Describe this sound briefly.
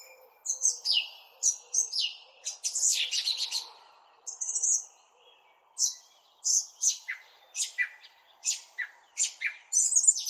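Small birds chirping: a busy run of short, high chirps and twitters in clusters, with brief pauses, over a faint steady background noise.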